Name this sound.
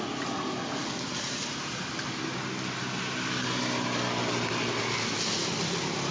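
engine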